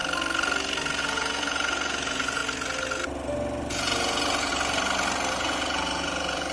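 Scroll saw running, its blade reciprocating as it cuts thin plywood, with a steady mechanical hum and a high whine. The high whine drops out for about half a second near the middle, then returns.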